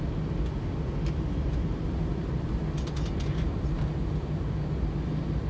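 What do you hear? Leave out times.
Steady low rumble of a jet airliner's engines and cabin air heard inside the cabin as it taxis to the gate, with a few faint clicks.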